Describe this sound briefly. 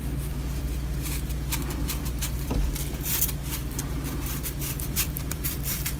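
Kitchen knife peeling the skin off a daikon radish in one thick band as the radish is turned against the blade, giving faint, scratchy crackles of the blade cutting crisp flesh.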